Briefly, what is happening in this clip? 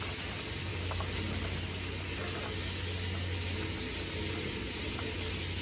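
Winch gears grinding with a steady low hum, reeling in the steel cable that drags a 1940 Ford COE truck.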